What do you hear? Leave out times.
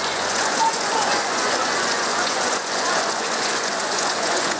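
Heavy rain falling steadily, splashing on wet ground.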